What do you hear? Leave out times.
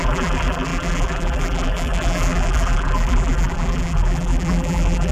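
Steady road noise heard from inside a moving car: a low rumble of engine and tyres under an even hiss of passing traffic.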